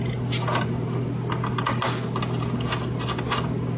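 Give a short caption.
Irregular small clicks and metallic taps of a license plate being bolted by hand with a screwdriver into M6 rivnuts on a car's rear panel. A steady low hum runs underneath.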